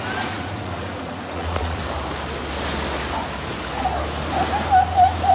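Moving river water and wind, with a steady low hum from a motorboat's engine that drops in pitch about one and a half seconds in. From about three and a half seconds in, a run of short, high calls comes over it; these are the loudest sounds.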